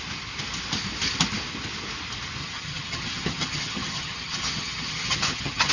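A train running: a steady rumble with a few sharp clicks.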